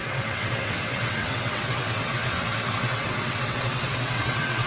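Robotic sanding cell running, with its Eurovac dust-extraction vacuum on: a steady rushing noise with a constant low hum.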